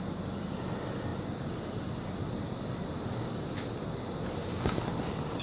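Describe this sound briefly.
Steady high-pitched chorus of crickets, with a few sharp clicks and brief rustles over it.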